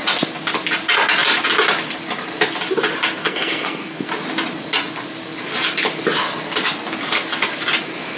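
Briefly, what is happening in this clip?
Cardboard packaging being worked by hand: irregular rustles, scrapes and sharp clicks as the box insert holding a toy blaster is pulled and bent.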